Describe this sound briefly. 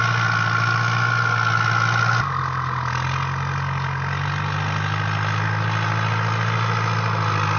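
Ford farm tractor's diesel engine running steadily under load as its front blade pushes red soil.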